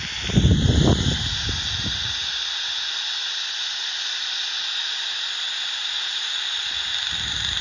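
Steady hiss from a heterodyne bat detector tuned to 45 kHz, with a faint even tone. There is low rumbling noise for the first two seconds or so and again near the end.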